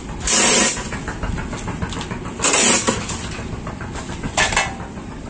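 Chain hoist chain rattling in three short, loud bursts about two seconds apart as a heavy diesel engine hanging from it is hoisted and shifted, over a low steady rumble.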